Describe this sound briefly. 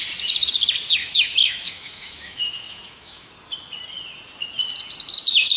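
A songbird singing.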